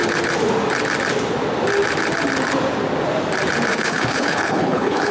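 Camera shutters firing in rapid bursts, about ten clicks a second, five bursts of half a second to a second with short pauses between, over a murmur of voices.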